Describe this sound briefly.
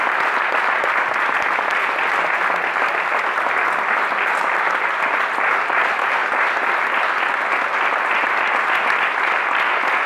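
Audience applause in a concert hall: many people clapping, steady and sustained without a break.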